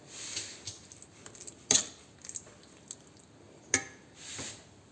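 Metal spoon spreading mayonnaise over grated carrot in a metal springform pan: soft scraping and smearing, with two sharp clinks of the spoon against the pan about two seconds apart.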